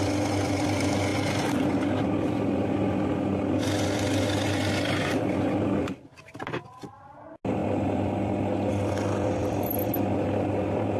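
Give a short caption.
Benchtop drill press motor running steadily while its bit bores holes in a wooden board.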